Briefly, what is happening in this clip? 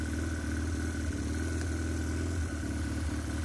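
Chinese 250cc ATV's single-cylinder engine idling steadily, with a thin steady whine over the low engine note.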